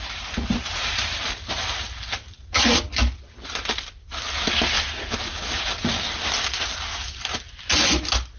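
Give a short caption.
Bubble wrap crinkling as it is wrapped and handled.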